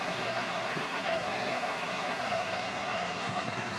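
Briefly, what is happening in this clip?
12-valve Cummins inline-six diesel in a 1978 Chevy K60 truck idling steadily.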